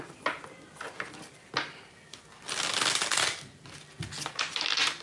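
Tarot cards being shuffled and handled: a few sharp card snaps, then a rush of shuffling about a second long midway, then cards laid down on the table with more quick snaps near the end.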